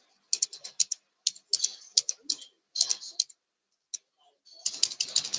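Typing on a computer keyboard: bursts of quick, sharp clicks, with a pause of about a second a little after the middle, then denser typing near the end.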